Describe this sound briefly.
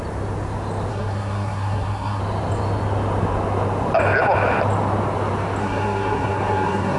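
Eurocopter HM-3 Cougar twin-turbine military helicopter approaching, its rotor and turbine noise getting steadily louder.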